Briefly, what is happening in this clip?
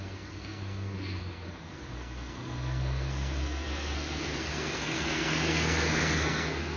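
A road vehicle's engine running close by, its low hum stepping up and down in pitch.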